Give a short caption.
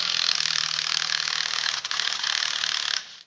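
Defective gearbox-side ball bearing from a Renault Zoe R240 drive unit being turned, giving a steady rough grinding, milling noise: the sign of a worn, failing bearing.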